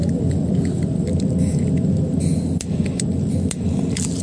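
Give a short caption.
A lighter held to the fuse of a homemade whistle bomb until the fuse catches: sharp clicks and crackles.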